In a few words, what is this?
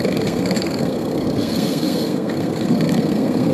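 road noise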